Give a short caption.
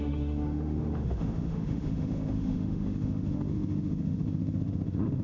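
Motorcycle engines running during a group ride on a town road.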